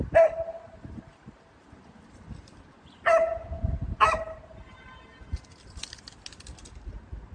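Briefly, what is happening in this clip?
Samoyed barking: five deep barks, each with a short drawn-out tail.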